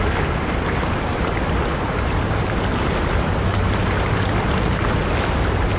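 Steady outdoor noise of wind and choppy water, with scattered faint ticks and small splashes.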